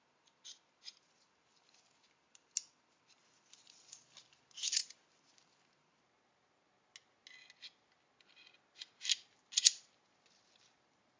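Sparse metal clicks and short scrapes from a Beretta M1934 pistol's slide being worked onto its frame over the recoil spring by hand; the loudest clicks come about five seconds in and again near the end.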